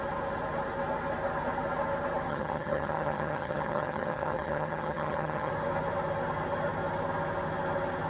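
Indesit front-loading washing machine on its spin cycle at full speed: a steady whine at a constant pitch over the even rumble of the drum.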